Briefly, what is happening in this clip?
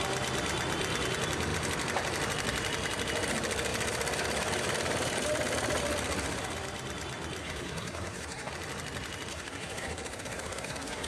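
Sewing machine running, stitching through cloth in a fast, even patter.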